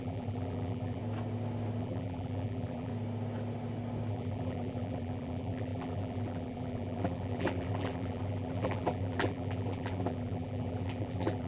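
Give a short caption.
Steady low hum of aquarium equipment, with scattered light clicks that come in small groups.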